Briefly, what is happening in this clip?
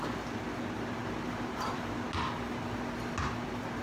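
A basketball bouncing on a concrete patio.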